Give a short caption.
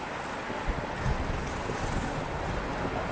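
Motorcycle on the move, heard as a steady rumble of engine, road and wind noise on the microphone.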